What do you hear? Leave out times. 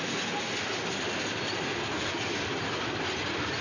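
Coal hopper cars rolling past on steel wheels.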